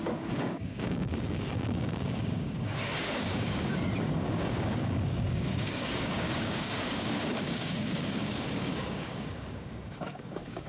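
Low pass of an F-4 Phantom jet fighter over the ship: loud, steady jet noise that rises about two and a half seconds in, holds for several seconds and dies away near the end. A few sharp knocks come before it.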